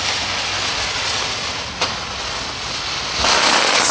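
Fuse of a novelty tank firework catching and fizzing in a short hiss about three seconds in, with a smaller fizz just after, over a steady background hiss.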